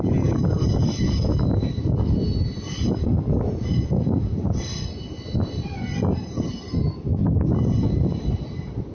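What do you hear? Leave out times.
Diesel-electric multiple unit train running on curving track, heard from an open coach doorway: a steady rumble of wheels on rails, broken again and again by high-pitched wheel squeal as the train takes the curves.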